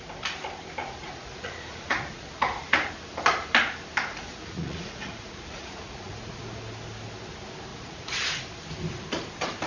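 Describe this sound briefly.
Scattered light knocks and clicks as painting supplies are picked up and set down on a drop cloth.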